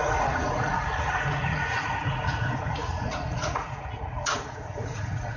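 Outdoor street ambience: low rumble and faint scattered chatter from a waiting crowd, with a few small clicks and one sharp click a little past the middle.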